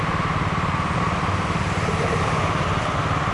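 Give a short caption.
Small motor scooter engine idling steadily while stopped, with cross traffic passing.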